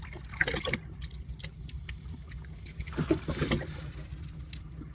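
Shallow rock-pool water lapping and trickling over a steady low rumble, with light scattered clicks as a bamboo hook-stick pokes among the rocks.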